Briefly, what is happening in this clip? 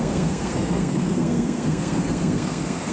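Heavy storm rain pouring steadily onto corrugated tin roofs and a flooded street, a loud even hiss.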